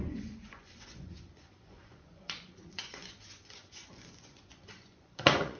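Scissors snipping through folded paper in short, irregular cuts, then a sharp knock near the end as the scissors are set down on the table.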